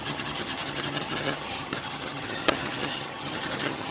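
A soft Caran d'Ache Luminance colored pencil scratching over Fabriano cold-press watercolor paper in many quick shading strokes, with a couple of sharper ticks partway through.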